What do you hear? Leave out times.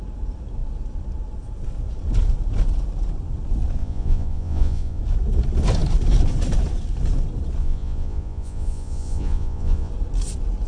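Low rumble of a car driving, with engine and tyre noise heard from inside the cabin.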